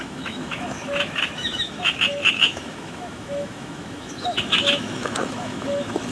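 Frogs calling from the reeds: a short low note repeated evenly about every two-thirds of a second, with quick bursts of higher rattling calls about two seconds and four and a half seconds in.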